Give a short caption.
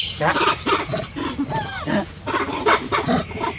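Macaques calling.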